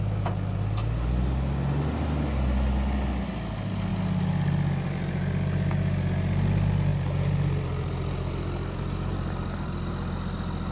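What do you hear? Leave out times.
Toyota Land Cruiser 80 series engine working under load as the four-wheel drive crawls through deep ruts, the revs rising and falling, with a few short knocks.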